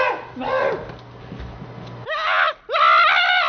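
A man's high-pitched wordless yelling: a few short cries at first, then longer held shrieks in the second half. A single thump sounds right at the start.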